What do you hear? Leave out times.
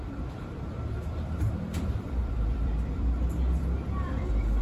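Mercedes-Benz Citaro 2 city bus heard from the front of its cabin, its engine and drivetrain rumbling as it drives.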